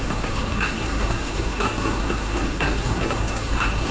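Clock ticking faintly, about one tick a second: a countdown-timer tick marking the time given to answer a question.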